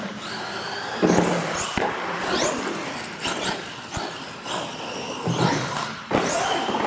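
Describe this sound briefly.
Electric R/C monster truck's motor whining up and down with the throttle as it is driven hard, with several sharp thumps and clatters as it lands and hits the ramps and floor.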